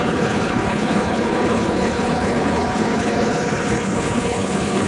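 DJI Air 2S quadcopter lifting off and climbing, its propellers giving a steady whine of several tones that fades slightly as it rises.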